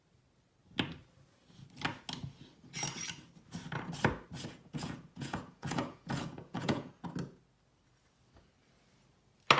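Metal parts of an Oras bathroom mixer tap scraping and clicking as the handle housing is worked back and forth and pulled off the tap body, in short strokes about twice a second. A single sharp click near the end.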